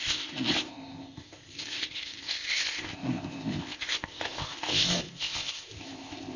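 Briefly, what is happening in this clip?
Hands rolling up a soft flatbread wrap around a chicken and salad filling on a plate: rustling and crinkling in irregular bursts.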